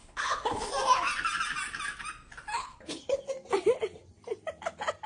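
Laughter: a long, shrill burst of a baby's laughter, then a quick run of short rhythmic laughs, about four a second, through the rest.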